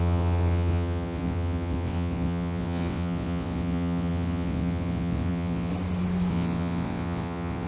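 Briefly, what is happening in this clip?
Steady low mechanical hum over a background hiss, with a few faint ticks.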